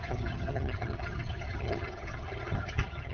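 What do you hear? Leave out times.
Spring water running steadily into a stone basin.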